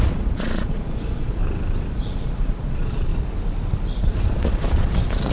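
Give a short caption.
Sphynx cat purring, a low steady rumble.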